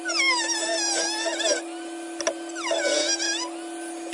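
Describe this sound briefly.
A handheld rotary tool of the Dremel type, fitted with a small cutting disc, runs with a steady high whine while cutting a plastic dirt-bike fender.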